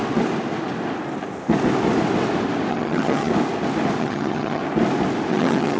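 A long string of firecrackers going off in a rapid, unbroken crackle, growing suddenly louder about one and a half seconds in.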